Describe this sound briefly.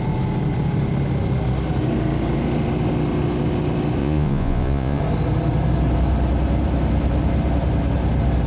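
Engine and road noise of a MAZ-203 city bus heard from inside the passenger cabin while it drives, a steady hum with the engine note shifting a couple of times.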